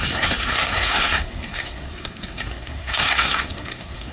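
Clear plastic packaging around a pair of socks crinkling faintly as it is handled and turned over, in two spells: through the first second or so, and again briefly about three seconds in.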